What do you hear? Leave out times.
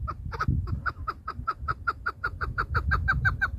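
Chukar partridge calling.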